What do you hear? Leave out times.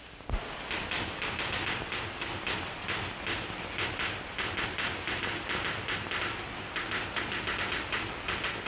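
Typewriter typing.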